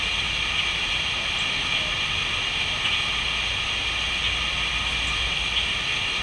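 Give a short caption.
Steady outdoor hiss with wind gusts buffeting the microphone as a low, uneven rumble.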